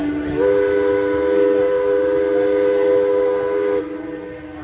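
Ships' whistles blowing: a steam tug's whistle holds one long steady note. About half a second in, a louder two-note whistle chord joins it and cuts off sharply at about four seconds.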